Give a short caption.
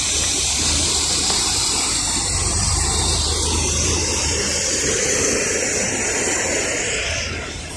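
Water splashing over rocks into a garden pond.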